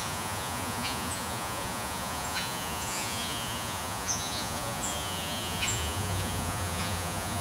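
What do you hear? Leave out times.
Rural outdoor ambience: birds giving scattered short, high chirps and calls over a steady background hiss.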